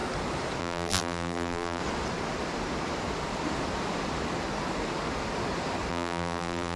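Shallow mountain stream rushing steadily over stones, with one short sharp click or swish about a second in.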